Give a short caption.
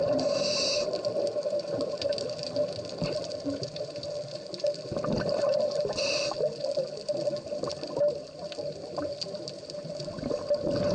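Scuba diver breathing through a regulator underwater.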